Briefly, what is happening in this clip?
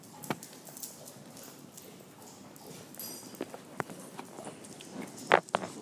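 Dogs' claws clicking and tapping on a hard, smooth floor as the puppies walk about, in scattered irregular taps.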